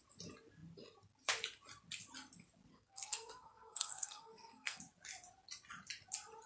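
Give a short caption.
Fingers mixing and squishing watery panta bhat (rice soaked in water) on steel plates, with irregular wet clicks and taps of fingertips against the metal, and some chewing.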